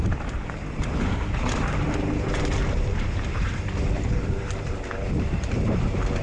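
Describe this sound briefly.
Wind rushing over the microphone with the jolting rattle of a downhill mountain bike riding fast over a rough trail.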